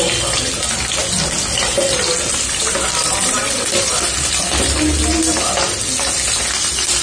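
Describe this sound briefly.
Small whole fish frying in hot oil in a non-stick pan, a steady sizzle, with scattered clicks and scrapes of a spatula against the pan.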